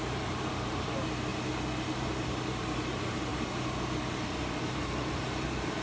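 Kitchen exhaust hood fan running steadily with a constant hum, pulling air hard enough to hold a paper towel against the hood's baffle filters.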